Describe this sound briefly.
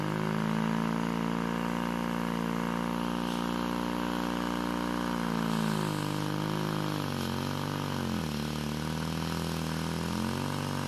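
Home-built Lego air turbine spun by a vacuum cleaner hose, whirring with a siren-like tone over the steady running of the vacuum cleaner.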